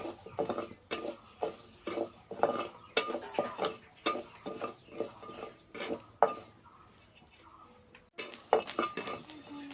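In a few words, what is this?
spatula and wok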